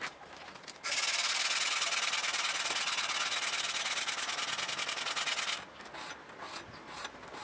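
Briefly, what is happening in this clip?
Steel knife blade, cut from a car leaf spring, rubbed by hand with a pad.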